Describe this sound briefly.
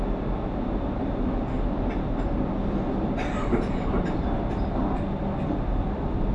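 Low-floor light-rail tram running, heard from inside its rear cab: steady rolling rumble with the motor whine rising and falling in pitch.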